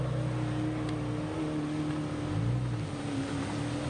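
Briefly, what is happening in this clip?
Off-road buggy's engine revving hard under load as it climbs a steep slope with its wheels spinning in loose dirt.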